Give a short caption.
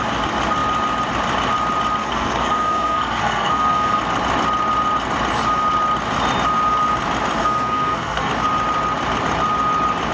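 A giant P&H wheel loader with a LeTourneau bucket runs its engine as it lowers its bucket.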